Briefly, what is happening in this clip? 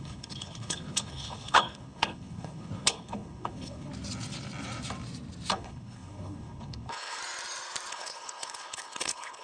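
Irregular metallic clicks and clinks as a steel drum-brake shoe is worked into place on the backing plate by hand and with a flat tool.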